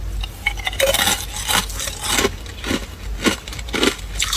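Hard ice being bitten and chewed, a run of sharp, crackly crunches about two a second, starting about a second in.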